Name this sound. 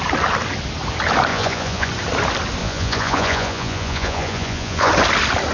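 footsteps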